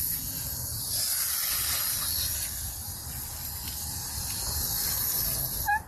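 Garden hose spray nozzle hissing steadily as water sprays onto a dog's wet coat and the ground, louder for a moment about a second in. The spray cuts off suddenly near the end, with a brief high squeak.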